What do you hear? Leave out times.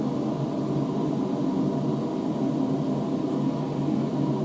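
Steady low hum and hiss of indoor room tone, unchanging throughout.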